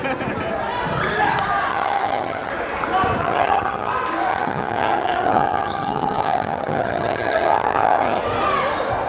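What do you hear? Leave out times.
Basketball bouncing on a gym's hardwood floor during a game, with people's voices throughout.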